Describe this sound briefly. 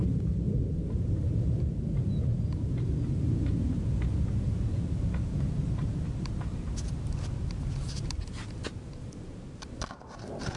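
A loud, deep, steady rumbling drone from an unseen source in the open sky.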